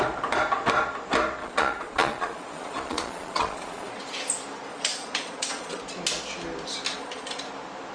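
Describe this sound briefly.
Hammer striking wood framing.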